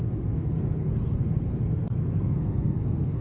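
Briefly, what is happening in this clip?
Steady airliner cabin noise: the even, low rumble of a jet in flight, with a few faint small clicks over it.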